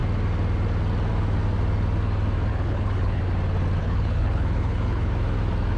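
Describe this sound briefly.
Argo Aurora 8x8 950 amphibious ATV running on half tracks, its engine droning steadily as it drives.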